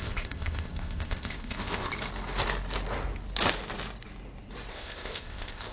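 Rustling and light clicking of plastic model-kit parts and their bags being handled, a few separate crinkles and clicks over a low steady rumble.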